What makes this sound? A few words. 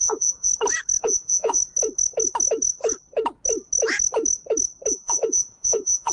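cricket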